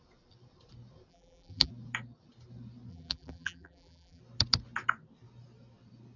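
Scattered sharp clicks, a dozen or so in two short irregular runs, about two seconds in and again near five seconds, over a faint steady low hum.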